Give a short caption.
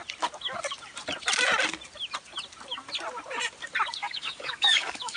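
A flock of young chickens clucking and peeping while they feed.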